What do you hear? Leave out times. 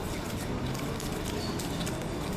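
PTFE thread-seal tape being pulled off its spool and wound onto the threads of a chrome shower-mixer fitting: faint scattered crackles and small clicks over a steady hiss.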